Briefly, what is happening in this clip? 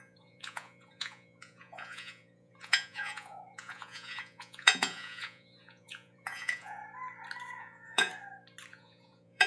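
Metal fork and spoon clinking and scraping on a ceramic plate in short irregular taps, some ringing briefly, as rice, egg and tocino are scooped up, with a faint steady hum underneath.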